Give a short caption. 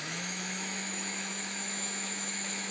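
Oster 6812-001 blender's motor running steadily, blending a pale liquid in its glass jar.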